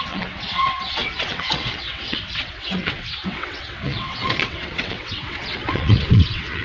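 Many birds chirping around a farmyard, with a low thump about six seconds in.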